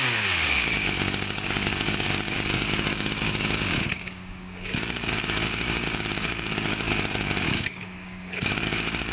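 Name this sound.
brush cutter engine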